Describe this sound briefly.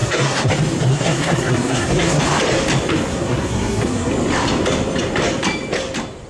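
Narrow-gauge Px29 steam locomotive getting under way: loud steam hiss.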